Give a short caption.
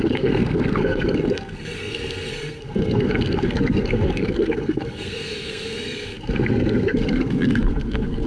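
Scuba regulator exhaust bubbles heard underwater.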